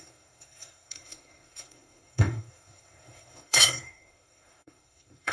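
Potato peeler scraping skin off a potato in quick repeated strokes, followed by three clunks of peeler and potato against a ceramic plate. The loudest clunk, about three and a half seconds in, is a ringing clink.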